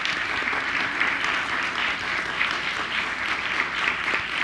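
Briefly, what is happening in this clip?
Audience applauding.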